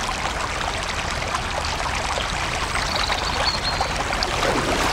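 Shallow river water rushing and babbling over rocks, a steady even rush.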